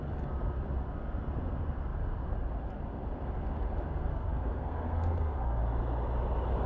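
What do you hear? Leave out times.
Road traffic on a busy highway heard from a moving bicycle, vehicles passing in a steady noise with deep rumbles as larger ones go by, mixed with wind on a chest-mounted action camera's microphone.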